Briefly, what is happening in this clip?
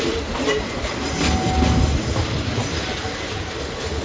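Passenger train carriages running on the rails, heard from an open window.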